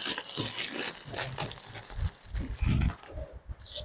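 Gift packaging being torn open and crumpled by hand: irregular rustling and tearing, with a sharp crackle about one and a half seconds in.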